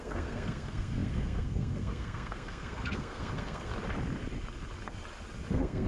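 Wind buffeting an action camera's microphone as a Pivot Firebird mountain bike rolls along a rocky, gravelly singletrack. A steady low rumble carries scattered small crunches and clatters from the tyres and bike.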